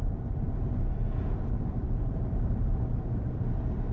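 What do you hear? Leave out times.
Steady low rumble of a Volkswagen MK7 GTI driving at road speed, heard from inside the cabin: engine and road noise.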